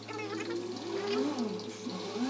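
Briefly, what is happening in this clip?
Turbocharged engine running in the bay.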